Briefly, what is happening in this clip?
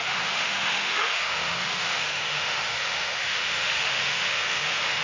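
An engine running steadily, its pitch rising and falling again and again as it works.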